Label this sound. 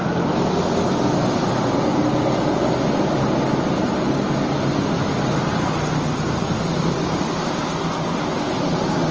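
bus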